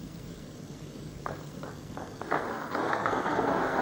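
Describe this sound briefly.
Snooker audience applauding.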